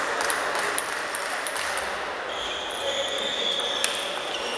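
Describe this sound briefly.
Table tennis ball being struck back and forth in a rally, sharp irregular ticks off the paddles and table over steady background noise in a sports hall.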